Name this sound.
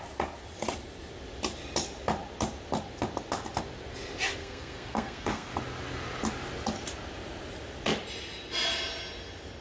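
knocking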